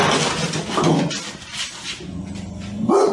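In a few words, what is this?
dog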